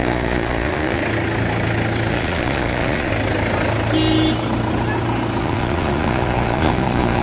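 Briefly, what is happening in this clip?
Mahindra 575 DI tractor's four-cylinder diesel engine running steadily under load as it pulls a loaded brick trolley through soft dirt.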